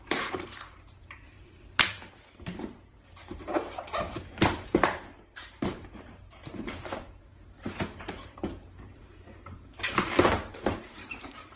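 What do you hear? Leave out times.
Cardboard box being opened, with scattered clicks and scrapes as a box cutter and the flaps are worked.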